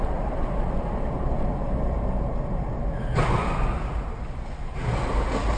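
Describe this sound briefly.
Steady low rumble of a moving road vehicle.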